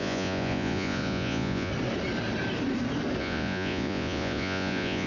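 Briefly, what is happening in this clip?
Double-stack container train's well cars rolling past: a steady rumble of steel wheels on rail, with short high-pitched wheel squeals now and then.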